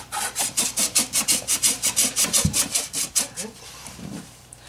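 Quick, rhythmic dry rubbing of hands on wood, about six strokes a second for some three and a half seconds, then fading. A short low thump comes about halfway through.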